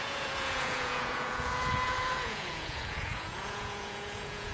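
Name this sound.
electric motor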